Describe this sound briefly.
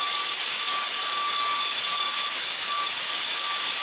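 Gekon Mikro belt grinder running, its sanding belt grinding a flat metal bar held against the contact wheel.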